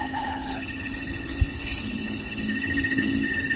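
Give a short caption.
Night insects, crickets, trilling steadily at several high pitches.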